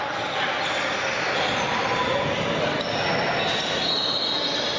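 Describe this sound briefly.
Basketball game play in an echoing gym: a basketball bouncing on a hardwood court, sneakers squeaking, and players and spectators calling out.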